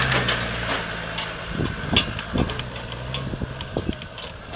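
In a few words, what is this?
car engine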